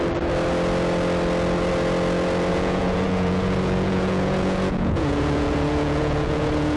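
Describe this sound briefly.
Spec Racer Ford's four-cylinder engine at full throttle, heard from the onboard camera. Its pitch climbs steadily.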